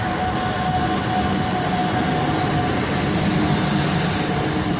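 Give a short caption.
South Shore Line Nippon Sharyo electric cars pulling out of the station, with a steady electric motor hum over wheel and track rumble that grows gradually louder as the train gets under way.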